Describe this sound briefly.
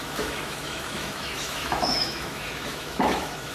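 Chicken pieces sizzling in sauce in a nonstick wok while a spatula stirs them, with about five knocks and scrapes of the spatula against the pan.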